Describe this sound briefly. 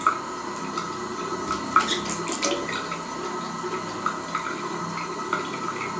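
Bidet tap running, a thin stream of water splashing into the ceramic bowl and drain, with a cat's paws and head interrupting the stream.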